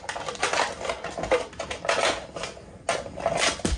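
Irregular light clicks and rattles of handling a small oil-filled radiator heater: its power cord being unwound and the heater being tipped and moved.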